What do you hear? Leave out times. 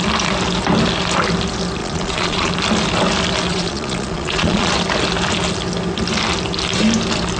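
Wooden spoon stirring a thick pasta mixture in an enameled cast-iron pot.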